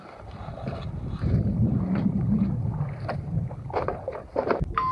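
Small boat moving across open water, with water splashing along the hull, wind on the microphone and a few knocks on the boat. A short beep sounds near the end.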